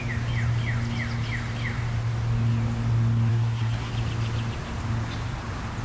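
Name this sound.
songbird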